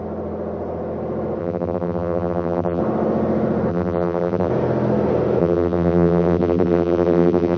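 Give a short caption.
Bus engine heard from outside, growing louder as the bus pulls in.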